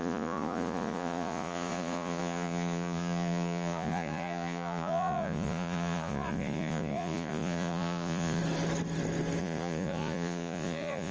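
Motorboat engine running steadily, its pitch dropping about two seconds in and again near the end as the throttle is eased back, over the rush of water and wind.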